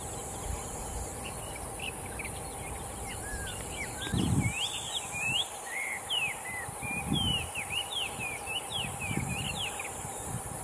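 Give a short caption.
Taiwan hwamei singing in three bouts of rapid, varied whistled notes that sweep up and down, over a steady high hiss of insects. A few low thuds come along with the louder bouts.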